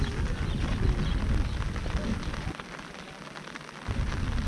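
Rain falling, under a heavy, choppy low rumble of wind on the microphone that drops away for over a second about three seconds in.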